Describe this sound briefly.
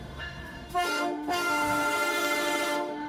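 Canadian Pacific diesel locomotive running.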